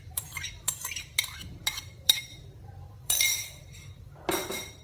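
Utensils clinking against kitchenware: five sharp taps about twice a second, then two longer ringing clatters.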